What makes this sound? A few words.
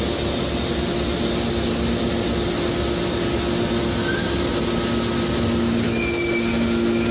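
baler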